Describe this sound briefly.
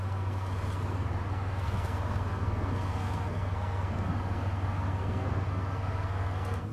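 Fishing boat's engine running steadily under way, a deep even hum, with water rushing along the hull.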